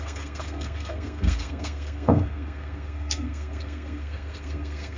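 A couple of dull knocks and a few small clicks of hand work on the diesel engine's fuel filter, over a steady low hum.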